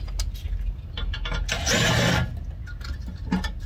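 Cordless impact wrench running briefly, about two seconds in, as it spins out a rear differential cover bolt. Small clicks of the socket and bolts come before and after.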